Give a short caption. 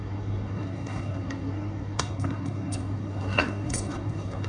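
A steel ladle clinking a few times against a steel kadai while scooping up sambar.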